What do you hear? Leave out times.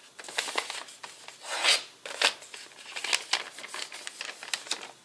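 Sheet of printed paper rustling and crinkling as hands fold and crease it into a gift bag, in irregular crackles of varying loudness.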